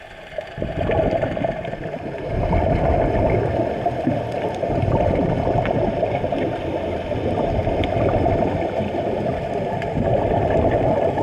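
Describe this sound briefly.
Underwater gurgling and bubbling of air exhaled from divers' breathing regulators, heard muffled through the camera's underwater housing, swelling and fading in surges.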